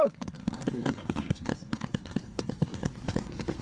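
A short voiced exclamation right at the start, then a steady run of sharp, irregular clicks, several a second.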